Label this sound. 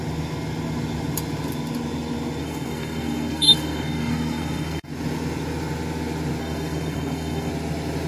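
combine harvester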